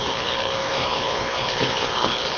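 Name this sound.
hair clippers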